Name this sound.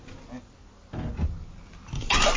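crushing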